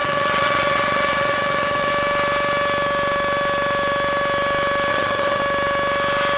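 The Challenger II ultralight's engine running at a steady RPM in cruise, heard in the cockpit recording as an even hum with a whine held at one pitch. The engine is running with its cooling-fan belt failed.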